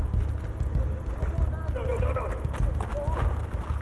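Voices over a run of dull, low thuds coming two or three a second at uneven spacing.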